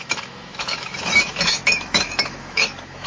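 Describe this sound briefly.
Glass bottles clinking and knocking together as a gloved hand rummages through them in a green wheelie bin for glass: a rapid, irregular run of sharp clinks, each with a short ring.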